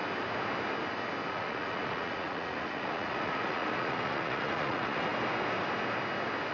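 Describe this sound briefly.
Steady rush of airflow and propeller noise with a thin, steady motor whine, picked up by a camera on board a flying radio-controlled model airplane. The level swells a little now and then.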